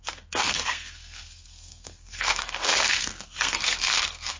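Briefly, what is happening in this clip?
Small plastic bags crinkling and tearing as they are handled and opened, with beads pouring out of them into a glass bowl.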